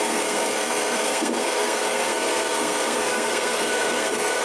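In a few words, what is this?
machinery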